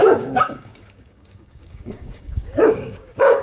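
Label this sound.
dog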